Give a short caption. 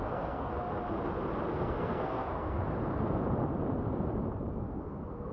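Wind buffeting the microphone of an action camera held out in the airflow of a tandem paraglider in flight: a steady low rumble with no break.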